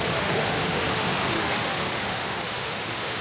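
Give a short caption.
Fast-flowing river rushing over rocks.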